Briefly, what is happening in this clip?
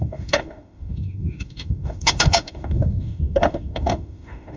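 Metal outlet box being handled and pushed onto a steel pedestal bracket: scattered clicks and knocks with low handling rustle.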